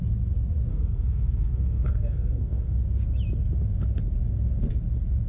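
Steady low rumble of a motor running while travelling, with two brief sounds near the end.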